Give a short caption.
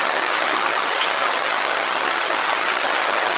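Steady rain falling on wet ground and surfaces, an even hiss with scattered faint drop ticks.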